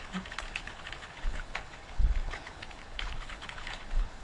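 Typing on a computer keyboard: a quick, irregular run of key clicks, with a dull low thump about two seconds in.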